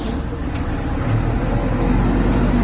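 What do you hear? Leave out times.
JCB 4CX backhoe loader's diesel engine running steadily under load as the front bucket works.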